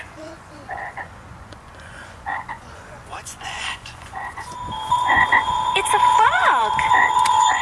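Frog croaking in short, spaced calls. About four and a half seconds in, a louder steady tone joins; it dips and rises in pitch once near the end.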